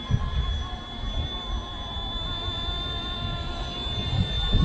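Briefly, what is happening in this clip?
C189 Hughes MD500 scale RC helicopter in flight: a steady high-pitched motor and rotor whine, with uneven low rumbling beneath it.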